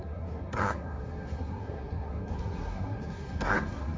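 FNIRSI SWM-10 handheld battery spot welder firing twice through copper electrode pens, welding a nickel strip onto a cylindrical lithium cell. Each weld is a short, sharp snap with a brief beep, about three seconds apart.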